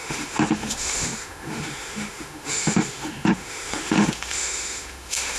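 Several short handling noises, scrapes and knocks, as hands work a taped bundle of sparklers into the hood of a plastic toy ride-on tractor.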